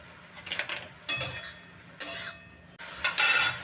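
Spatula scraping and stirring cabbage and potato pieces in an aluminium kadhai, in about four strokes, the longest near the end, with the vegetables sizzling quietly between them.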